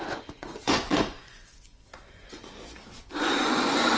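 Louis Vuitton cardboard gift box being handled and opened: two sharp knocks about a second in, then a steady rubbing as the lid slides off the box, starting a little past three seconds.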